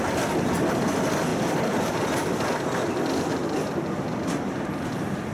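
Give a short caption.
Tram running along its rails, heard from on board: a steady rumble of wheels on track with scattered sharp clicks over the rails.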